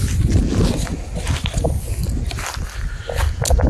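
Footsteps through dry grass over a low rumble, with a few short clicks and crunches near the end.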